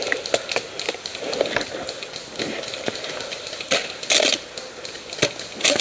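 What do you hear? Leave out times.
Low rustling of clothing and gear.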